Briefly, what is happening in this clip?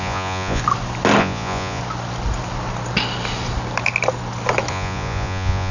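Plastic clicks and knocks as a cordless robotic pool cleaner's housing is unlatched and its top shell and filter tray are lifted off.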